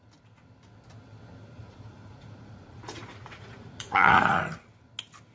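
A man gulping water from a large plastic jug, then letting out one short, loud, throaty sound about three and a half seconds in as he finishes the drink.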